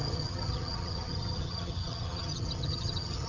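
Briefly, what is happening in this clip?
Insects buzzing, with a steady high-pitched tone and a low rumble beneath.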